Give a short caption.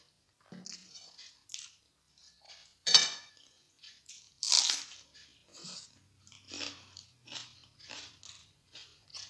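Close-up chewing and mouth sounds of someone eating rice and egg curry by hand.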